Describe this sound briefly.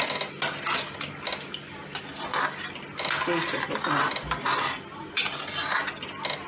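Metal ladle scraping and clinking against a stainless steel pot while stirring a thick curry gravy, in irregular knocks and short scrapes.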